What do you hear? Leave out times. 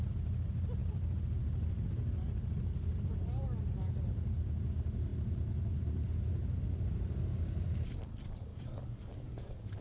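ATV engine running steadily.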